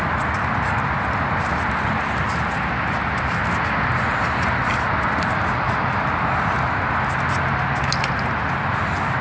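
A steady rushing background noise, with a few light taps and scuffs of footsteps and a small puppy's paws on a hard court surface.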